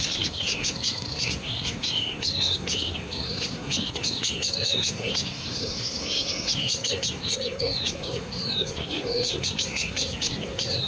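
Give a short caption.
Morning chorus of many songbirds singing and chirping at once.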